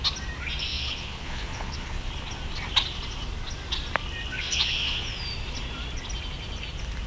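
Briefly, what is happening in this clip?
Many small birds chirping and calling.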